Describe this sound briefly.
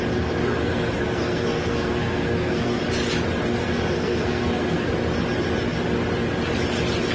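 Steady machine hum of room equipment, even and unchanging.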